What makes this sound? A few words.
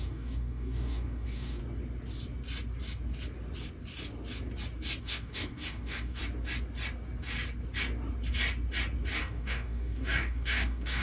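razor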